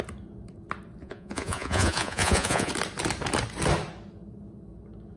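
Plastic Greenies treat pouch crinkling and rustling as a hand rummages inside it, ending in a sharp click about three and a half seconds in.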